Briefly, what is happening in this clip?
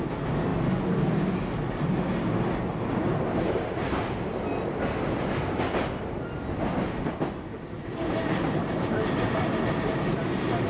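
Running sound of an E233-1000 series electric train with Mitsubishi IGBT-VVVF inverter drive, heard inside a passenger car.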